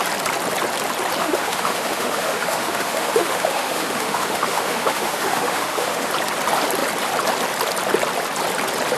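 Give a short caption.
Steady sound of a flowing stream: an even rush of running water with small irregular peaks.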